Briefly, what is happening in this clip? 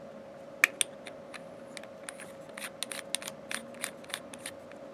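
Small metallic clicks and scrapes as a battery goes back into a brass mechanical mod tube and its threaded parts are screwed together.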